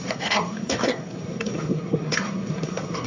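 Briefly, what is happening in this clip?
Metal tow-strap hardware clinking against the underside of a pickup as the strap is hooked on.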